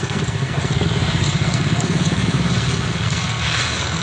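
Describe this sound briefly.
A Pakistan Railways RGE-24 diesel locomotive hauling a train.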